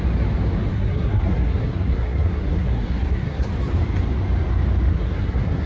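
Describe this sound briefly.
Road traffic on a city street.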